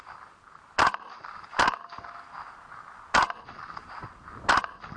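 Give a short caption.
Five suppressed rifle shots from an LWRCI Razorback II in 6.8 mm with a Bowers Vers 30T suppressor, fired at feral hogs.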